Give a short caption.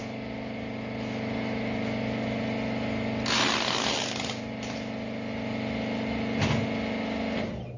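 Hydraulic power unit of a rag and duster-cloth baler running with a steady hum.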